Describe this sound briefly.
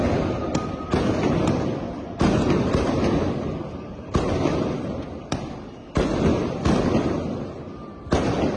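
Aerial fireworks bursting.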